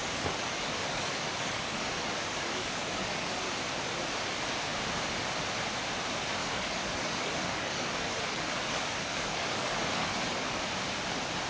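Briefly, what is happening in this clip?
Steady, even rush of falling water from Akaka Falls, a tall waterfall.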